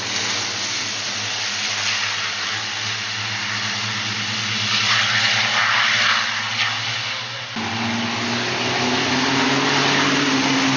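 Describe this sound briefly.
Race trucks' turbo-diesel engines running hard as a pack of them goes by, the engine notes rising and falling over tyre and wind noise.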